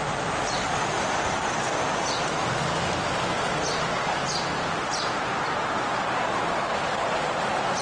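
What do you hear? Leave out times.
Small birds chirping repeatedly, short high downward chirps at irregular intervals, over a steady hiss of outdoor background noise.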